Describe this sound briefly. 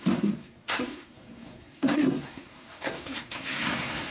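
Rough scraping strokes of a hand tool working a wet cementitious waterproofing coat over a bathroom's cement floor.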